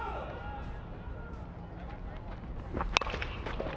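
Metal baseball bat striking the ball once, a single sharp ping about three seconds in, over low ballpark ambience.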